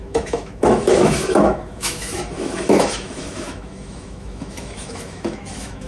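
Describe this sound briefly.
Rigid cardboard gift box being opened: the snug lid rubs as it slides off the base.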